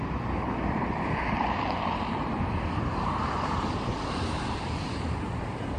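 Wind blowing across the camera microphone: a steady rumble with hiss on top, swelling a little twice.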